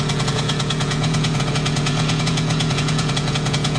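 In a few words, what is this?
moped engine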